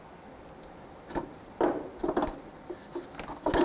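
Rusty steel exhaust pipe flange and its triangle gasket knocking against the exhaust manifold studs as the pipe is pushed on by hand: a handful of short clunks, the loudest near the end.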